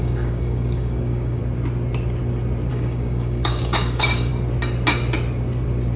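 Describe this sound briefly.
A metal fork cutting through a slice of cake, clinking and scraping against the plate.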